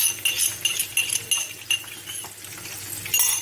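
A spoon scraping and tapping tomato paste out of a small glass cup: a quick run of clinks on the glass for about two and a half seconds, then quieter, with one sharp clink near the end.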